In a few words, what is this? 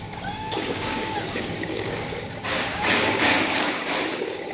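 liquid filling machine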